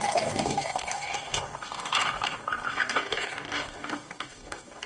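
A drink poured from a foam cup over ice into a glass boot mug: a steady splashing pour with the ice clicking, trailing off near the end.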